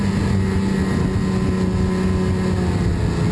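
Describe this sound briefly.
Snowmobile engine running loud and steady under the rider, heard from on the sled.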